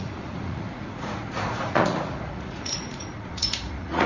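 Small metal hand tools being handled: soft knocks and scrapes, then several short, high, ringing metal clinks about three seconds in, as pieces tap against each other.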